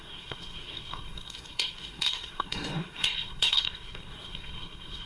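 Metal spoon clinking and scraping against ceramic bowls as a soft fried onion-and-pepper mixture is scooped out onto minced meat, with about half a dozen sharp clinks.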